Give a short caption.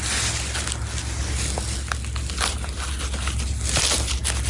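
Rustling and crackling of dry spruce needles and twigs on the forest floor as a hand works at the base of a young porcini, with a few sharp clicks of snapping litter over a steady low rumble.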